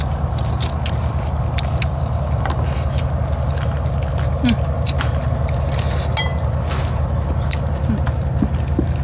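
People eating noodles with chopsticks: wet chewing and slurping, with scattered short clicks and smacks, over a steady low hum.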